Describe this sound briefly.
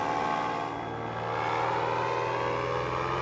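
Paramotor engine and propeller running steadily at flying power.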